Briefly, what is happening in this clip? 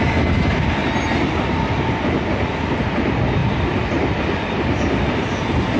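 Tokaido Shinkansen N700-series train running past, a steady rushing noise of wheels on rail and moving cars with a faint whine in it.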